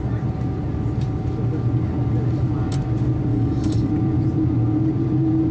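Jet airliner engines heard from inside the cabin while taxiing: a steady hum with a whine that slowly rises in pitch and grows louder over the last couple of seconds. A few brief clicks sound in the middle.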